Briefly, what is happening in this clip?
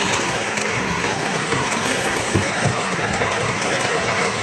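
Torrential rain pelting a car's roof and windshield, heard from inside the cabin as a dense, steady hiss.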